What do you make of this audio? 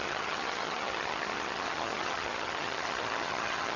Soundscapes > Nature
WATRFall Urban Creek morning after rain
Urban creek flowing over rocks after a night of rain. Creek flowing to the left, mic pointed across and around 30 degrees to the left. It was a windy day so applied a HP Eq in iZotopeRX to remove noise and wind.